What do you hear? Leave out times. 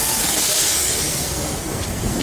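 Prussian P8 steam locomotive hissing loudly as steam blows out around its cylinders while it moves at walking pace.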